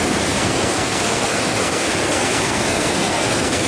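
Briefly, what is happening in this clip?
Muddy floodwater rushing and churning over boulders in a swollen river, a steady loud rush of turbulent water.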